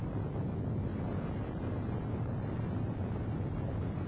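Strong typhoon wind buffeting the microphone over heavy surf breaking against a rock seawall. The noise is a steady, deep rumble.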